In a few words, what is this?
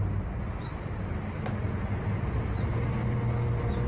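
car engine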